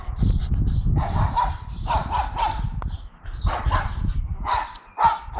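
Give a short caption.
Staffordshire bull terriers barking in four bouts of quick, repeated barks with short pauses between them, over a low rumble.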